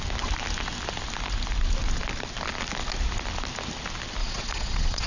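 Hail and rain falling around a small plastic jon boat: a steady hiss with many scattered sharp ticks of hailstones striking at irregular moments, over a low rumble.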